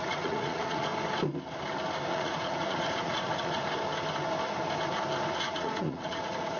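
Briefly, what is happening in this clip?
Hollander beater running steadily, its electric motor and beater roll churning water and flax into paper pulp as torn flax sheet is fed in. A steady mechanical hum with a few short knocks.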